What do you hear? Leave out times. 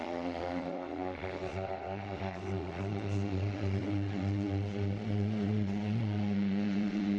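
De Havilland Canada DHC-6-100 Twin Otter floatplane's two Pratt & Whitney PT6A turboprops and propellers at takeoff power as it accelerates across the water.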